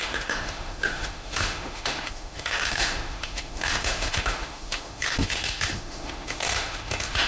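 A utility knife cutting and shaving the end of a dry cane flute and its wooden plug to carve the beak-shaped mouthpiece. The sound is a series of short, sharp cuts and scrapes at irregular intervals, some in quick clusters.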